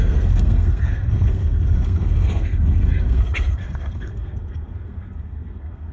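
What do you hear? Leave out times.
Volkswagen Jetta driving over a rough dirt road, heard from inside the car.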